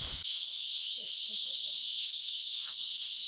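Loud, steady, high-pitched chorus of insects in tropical forest, a continuous shrill hiss that takes over abruptly less than half a second in.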